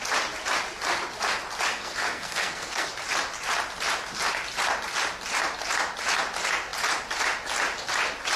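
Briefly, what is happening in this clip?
Audience applauding.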